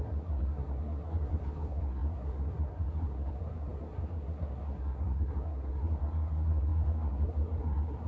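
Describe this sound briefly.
Steady low rumble of an NJ Transit Multilevel passenger coach running along the track, heard from inside the car, with a faint steady hum over it.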